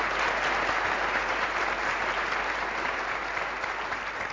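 Applause from a seated group of people clapping their hands, a dense steady patter that eases slightly near the end.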